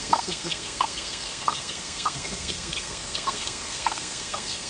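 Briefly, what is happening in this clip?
Deutsches Buschhuhn chick peeping.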